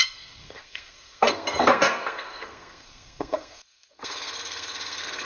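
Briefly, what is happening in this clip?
Steel flat bar clinking against the press brake's tooling as it is set in place.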